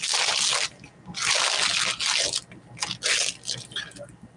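Clear plastic goodie bag crinkling as it is handled, in three main bursts that die away near the end.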